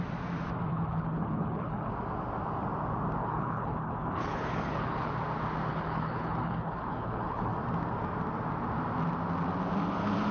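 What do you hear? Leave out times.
Sports-car engines and exhausts running hard in a road tunnel, heard from inside one of the cars, with a Mercedes E55 AMG driving alongside.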